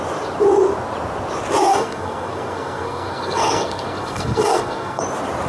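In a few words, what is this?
breathing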